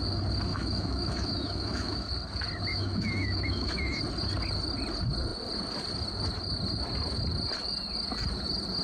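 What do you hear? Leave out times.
A steady, high-pitched insect trill, pulsing evenly, over light rain with scattered drip ticks.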